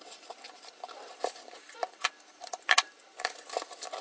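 Aluminium foil tape being pressed and rubbed down onto a plastic lamp housing by fingers, with faint crinkles and rubs and a few small sharp clicks as the plastic case is handled.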